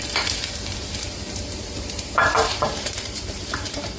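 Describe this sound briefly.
Cooked shell pasta being scraped out of a stainless steel pot into a terracotta dish with a spoon: soft stirring and sliding sounds, with repeated clinks and knocks of the spoon and pot rim against the dish over a steady hiss.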